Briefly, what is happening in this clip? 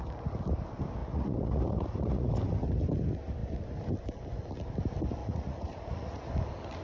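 Wind buffeting a phone's microphone outdoors: low rumbling gusts.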